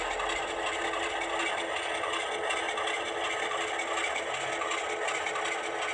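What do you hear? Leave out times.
HO scale model freight train rolling slowly along the track, its wheels giving a steady rattle on the rails.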